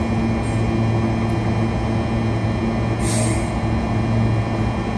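Electric suburban train standing at the platform, its onboard equipment giving a steady low hum, with a short hiss of air about three and a half seconds in.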